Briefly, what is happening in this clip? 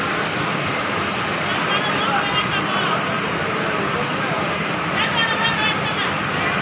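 Steady, unbroken machine noise of a garment factory's ironing floor, with indistinct voices of workers in the background.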